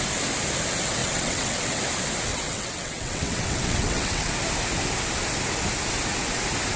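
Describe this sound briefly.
Mountain stream rushing over rocks, a loud, steady rush of white water.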